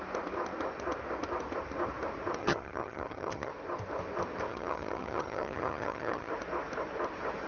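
Model railway steam locomotive with a sound decoder imitating a DB class 44, running light: soft, evenly spaced steam chuffs in a quick rhythm over the rolling noise of wheels on the rails. There is a single sharp click about two and a half seconds in.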